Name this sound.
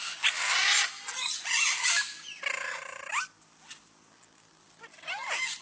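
parakeet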